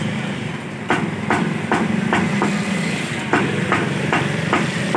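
Meat cleaver chopping raw chicken pieces, bone and all, on a wooden chopping block: a quick, even run of sharp chops, about two or three a second, starting about a second in.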